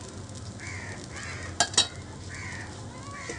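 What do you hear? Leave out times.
Crows cawing over and over, above the faint sizzle of an egg dosa cooking on a hot iron tawa. Four sharp clicks stand out as the loudest sounds.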